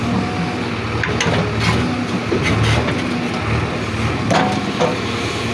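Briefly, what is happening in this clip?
JCB 3DX backhoe loader's diesel engine running under hydraulic load while the backhoe bucket works soil into the hole around a pole, its pitch dipping and rising. A few sharp knocks come through.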